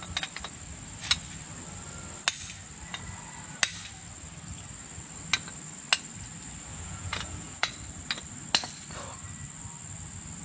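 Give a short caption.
Repeated sharp metallic taps and clicks of a knife blade working against the crown cap of a glass soda bottle, prying it off without a bottle opener. A steady high insect buzz runs underneath.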